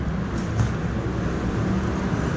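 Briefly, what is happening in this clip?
A steady low, engine-like rumble.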